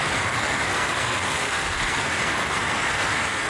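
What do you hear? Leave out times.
Water pouring over a river weir and rushing through the stream below it: a steady, unbroken rush of white water.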